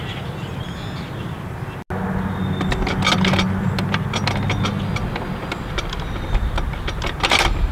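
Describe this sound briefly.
Metal clicks and clinks of a Granberg chainsaw mill's brackets and bolts being fitted to a chainsaw bar, coming in short clusters. A steady low hum runs underneath.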